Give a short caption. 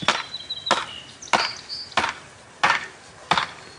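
Hammer striking the top of a sharpened white ash stake, driving it into soft, rain-soaked garden soil.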